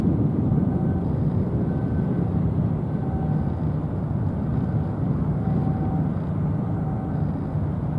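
Steady low rumble of a large bulk carrier's engine and hull passing close by.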